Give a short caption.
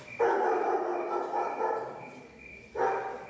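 Three loud, drawn-out vocal cries, the first the longest, over a steady high-pitched whine.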